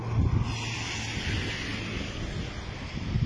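Wind buffeting a phone microphone in a rainstorm, with a loud hiss of rain and water on wet pavement that sets in about half a second in and eases near the end.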